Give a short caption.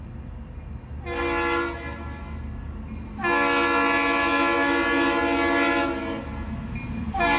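CSX SD60M freight locomotive's multi-chime air horn blowing four blasts for a grade crossing as it approaches.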